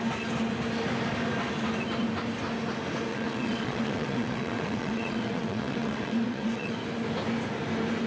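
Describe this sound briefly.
Freight train tank cars rolling past close by: a steady rumble of steel wheels on rail with a constant droning hum running through it.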